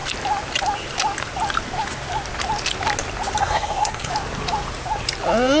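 A steady string of short chirps from a small animal calling, about three a second, with scattered soft clicks and smacks of people eating with their hands. Near the end comes a brief, louder call that rises and falls in pitch.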